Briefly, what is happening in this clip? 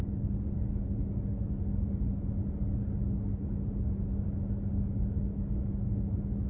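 Steady low rumble of a container ship's engines and machinery heard aboard, with a constant hum underneath.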